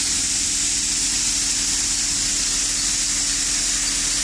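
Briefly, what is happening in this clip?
Basket-model thresher running steadily while dry crop is fed into it by hand: a constant machine hum with a hiss over it.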